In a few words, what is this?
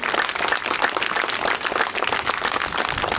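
applause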